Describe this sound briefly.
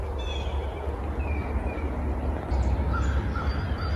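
Outdoor ambience of wild birds chirping and calling in short, scattered notes, with a few longer calls, over a steady low rumble.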